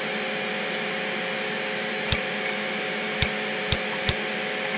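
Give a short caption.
Computer mouse clicking, about nine short sharp clicks in small groups, over a steady background hiss and hum.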